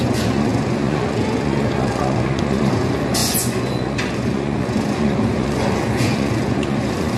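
Steady low rumble of restaurant dining-room noise, with a few light clicks of chopsticks and tableware and a brief high squeak about three seconds in.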